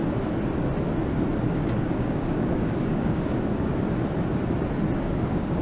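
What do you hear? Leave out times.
Steady low rumble of a jet airliner cabin in flight.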